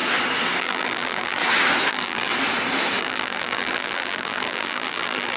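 Freight wagons of an intermodal train loaded with containers and truck trailers rolling slowly past as the train pulls away from a stop. Their steel wheels clatter on the rails, with brighter swells about once a second.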